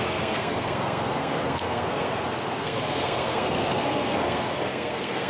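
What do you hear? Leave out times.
Small ocean waves breaking and washing up a beach.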